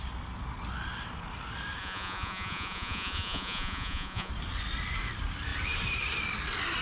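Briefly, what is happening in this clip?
Electric 1/8-scale RC GT cars (Serpent SRX8 GTe) lapping the track, their brushless motors whining up and down in pitch as they accelerate and slow through the corners, over a steady low rumble.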